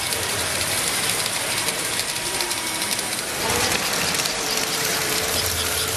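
S gauge model train running along the layout's track, mixed with the steady babble of a crowded exhibition hall.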